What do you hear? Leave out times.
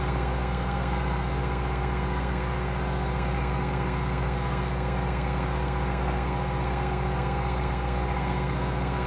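A machine running with a steady hum.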